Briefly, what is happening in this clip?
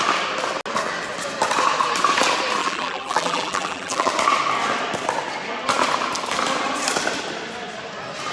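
Pickleball paddles striking a hard plastic ball, sharp pops at irregular intervals through rallies, ringing in a large indoor hall, over indistinct voices.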